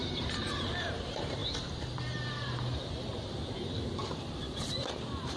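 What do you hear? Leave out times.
Tennis balls struck by rackets in a rally on a clay court: a few sharp, separate pops.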